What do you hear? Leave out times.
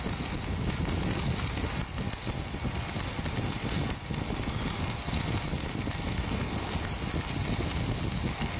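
Electric arc (stick) welding: the arc crackles steadily and loudly, with no break, as the electrode burns along the joint.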